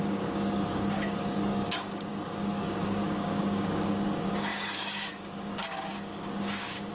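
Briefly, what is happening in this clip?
Excavator's diesel engine running with a steady low hum, heard from inside the cab.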